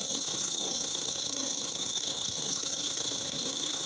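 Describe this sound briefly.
Mini hot-air Stirling engine: a few light clicks and knocks in the first part.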